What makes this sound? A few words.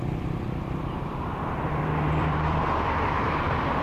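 motor vehicle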